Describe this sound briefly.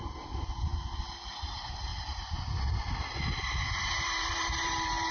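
Radio-controlled F-104 Starfighter model plane flying overhead.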